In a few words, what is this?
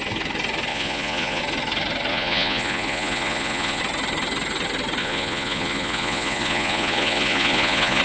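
truck engine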